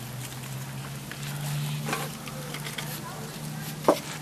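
A spoon taps once against a salsa jar about four seconds in, a short sharp click, with a softer tap about two seconds in, over faint background talk and a low steady hum.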